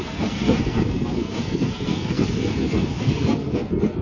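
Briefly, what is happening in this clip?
SR S15 class 4-6-0 steam locomotive pulling a train away from a station, its exhaust beats quickening as it gathers speed, heard from an open carriage window. Later the beats merge into a steady rumble with the carriage wheels clicking over the rail joints.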